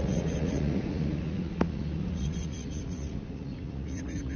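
An insect, likely a bush cricket, chirps in three short, high-pitched trains of about six quick pulses each, over a low steady hum, with a single click about one and a half seconds in.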